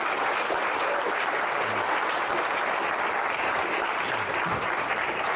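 Audience applauding, a dense steady clapping that cuts off suddenly near the end.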